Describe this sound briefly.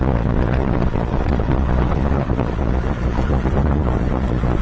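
Steady rumble of an auto-rickshaw under way, heard from inside its open passenger cabin: the three-wheeler's engine and road noise in traffic, with wind buffeting the microphone.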